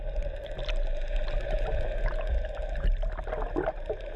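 Underwater sound picked up by a GoPro Hero 3 in its waterproof housing: a loud, muffled rumble and rush of water with a steady hum and scattered clicks.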